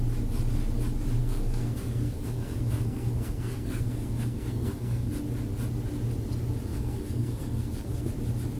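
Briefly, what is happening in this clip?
Gua sha scraping tool drawn over and over across the skin of the back in short rasping strokes, over a steady low hum.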